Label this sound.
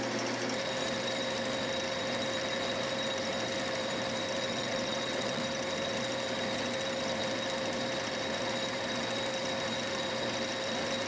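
metal lathe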